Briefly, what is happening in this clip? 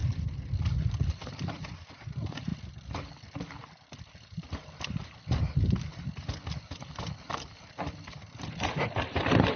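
Full-suspension mountain bike being ridden down a trail.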